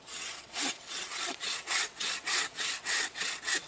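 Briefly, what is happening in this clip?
A bow saw cuts through a dry, dead black spruce pole in quick back-and-forth strokes.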